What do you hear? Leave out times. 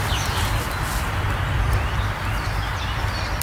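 Steady outdoor background noise by the river.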